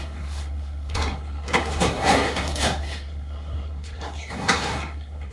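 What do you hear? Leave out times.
Hard objects clattering and knocking at irregular intervals, in the way pots and dishes sound when handled, over a steady low hum.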